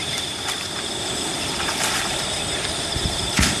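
Steady high chirring of insects, then a single sharp thud near the end as a coconut twisted off the palm hits the ground.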